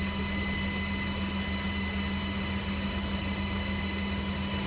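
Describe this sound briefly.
UH-60 Black Hawk helicopter running steadily at a hover, its twin-turbine engines and rotor making a constant heavy drone with a thin steady whine above it.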